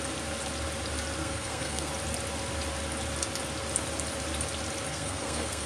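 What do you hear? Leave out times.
Coated chicken thigh pieces (karaage) sizzling steadily as they deep-fry in hot oil in a frying pan, with a few scattered sharp pops.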